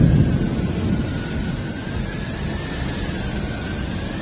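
Heavy rain and strong wind of a severe storm making a steady rushing noise, with a low rumble at the start that fades over about a second.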